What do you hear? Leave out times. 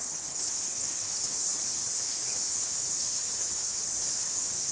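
Steady high-pitched insect chorus, unbroken throughout, with a few faint bird chirps over it.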